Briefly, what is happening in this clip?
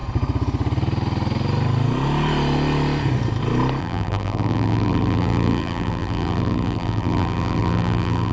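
Honda FourTrax ATV engine running steadily under way, heard up close from the rider's seat.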